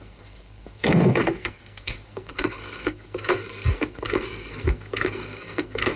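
A desk telephone's receiver is lifted with a loud clunk about a second in. Then comes a string of clicks, about two a second, as a number is dialled.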